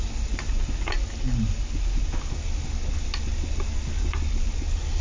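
Steel spatula clinking against the pan and glass serving bowls while beetroot halwa is scooped out: about six separate, sharp clicks, over a low steady hum.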